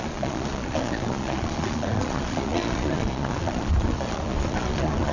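Footsteps of people walking on a cobblestone street, a steady stepping of about two steps a second.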